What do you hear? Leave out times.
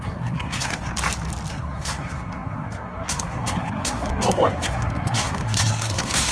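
Footsteps crunching irregularly on gravel landscaping rock, over a steady low hum.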